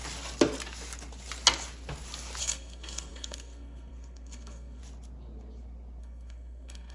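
A few sharp knocks as a wooden yardstick is moved and set down on paper on a wooden table, the loudest about half a second in. Then come faint scratches of a pen drawing a line along the ruler, over a steady low hum.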